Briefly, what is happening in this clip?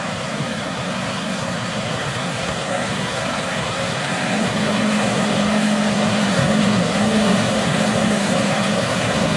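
CLAAS Lexion 8600 TerraTrac combine harvesting soybeans. Its 12.8-litre MAN D26 diesel runs with a steady hum under the rush of the threshing machinery and draper head.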